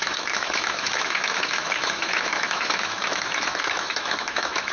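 Large audience applauding, many hands clapping at once.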